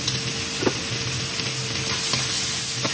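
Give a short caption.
Whole shrimp stir-frying in a stainless steel wok: a steady sizzle, with a metal spatula scraping and clanking against the pan.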